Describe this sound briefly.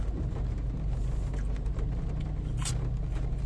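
Steady low rumble of a car idling, heard inside the cabin, with a few light clicks of a spoon against a bowl.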